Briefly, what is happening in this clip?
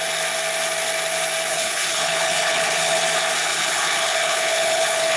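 Drill press running steadily, spinning a turned cherry-wood handle in its chuck while a metal file is held against it to smooth the wood: an even motor hum with a steady hiss from the file on the spinning wood.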